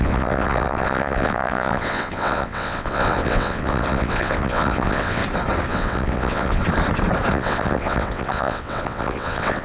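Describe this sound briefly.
Wind buffeting an action camera's microphone on a fast mountain-bike descent, with the bike clattering and rattling over rough trail.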